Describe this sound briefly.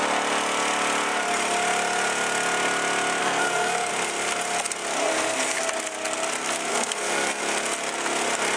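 Homemade firewood processor running: a steady engine and hydraulic pump whine, with wood cracking and splintering as the hydraulic ram forces log sections through the splitting wedge.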